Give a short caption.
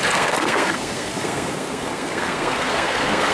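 Small waves breaking on a pebble beach.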